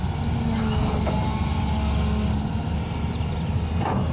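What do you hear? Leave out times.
SANY hydraulic excavator's diesel engine running steadily while its boom and arm are moved.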